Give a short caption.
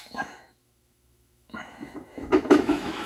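Scattered handling sounds of someone moving about a kitchen.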